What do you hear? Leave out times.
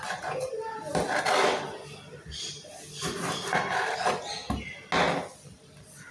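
Kitchen knife slicing through a tomato and knocking down onto a wooden board: about five sharp knocks spread out, with softer cutting sounds between them.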